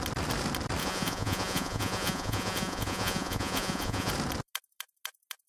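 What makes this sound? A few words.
frying oil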